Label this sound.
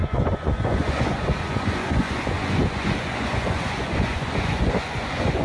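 bullet train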